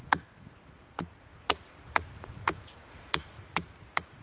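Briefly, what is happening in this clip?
Hultafors Classic Trekking 500 g hatchet hewing a wooden spoon blank resting on a stump.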